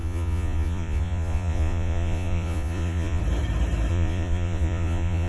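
Cammed 6.0 L V8 of a Pontiac G8 GT idling, a steady low rumble heard from inside the cabin.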